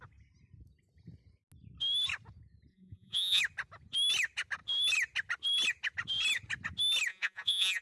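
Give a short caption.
Grey francolin calling.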